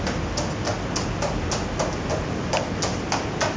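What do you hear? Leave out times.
Common wood pigeon walking on a laminate floor.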